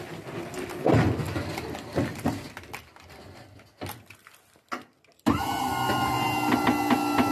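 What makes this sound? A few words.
wheelchair lift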